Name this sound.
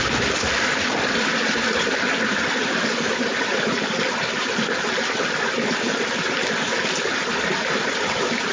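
stream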